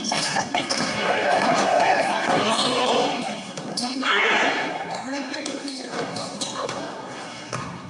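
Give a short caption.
Basketball game sounds in a gymnasium: a ball bouncing and dribbling on the hardwood court among players' and spectators' voices, echoing in the large hall.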